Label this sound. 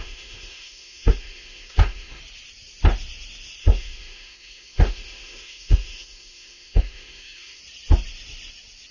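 wood chopping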